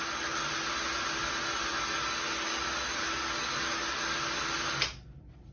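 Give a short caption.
Cordless drill spinning a round brush attachment against carpet pile, scrubbing a stubborn stain.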